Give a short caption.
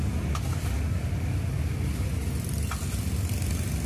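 Steady low roar of large gas burners under the frying woks and pots, with a few sharp clinks of metal ladles and scoops against steel.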